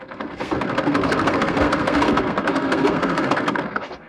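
Black-and-gold sewing machine stitching cloth: a rapid, steady mechanical clatter of the needle and mechanism that builds up in the first half second and eases off near the end.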